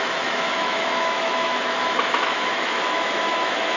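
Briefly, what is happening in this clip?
Steady fan-like hum with two faint steady whining tones, and a handful of short sharp clicks scattered through.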